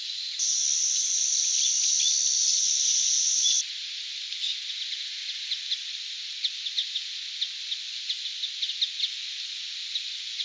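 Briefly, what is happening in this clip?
Bramblings calling.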